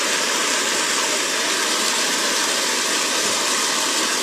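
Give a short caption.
Floodwater pouring across a road and over its edge, a loud, steady rushing of water.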